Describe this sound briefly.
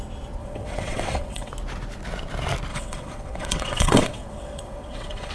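OXO Good Grips hand-crank can opener cutting open a steel can.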